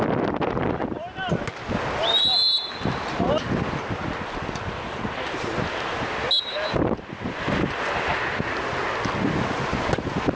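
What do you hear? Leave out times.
Players' shouts and calls on a small-sided football pitch, with the knocks of the ball being kicked.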